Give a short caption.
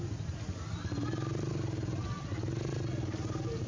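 A motor vehicle engine running steadily at a low, even pitch, with people's voices in the background.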